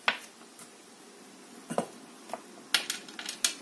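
A small spoon clinking against a clay bowl of tiny decorative stones as they are stirred and scooped: several sharp, irregularly spaced clicks, most of them in the second half.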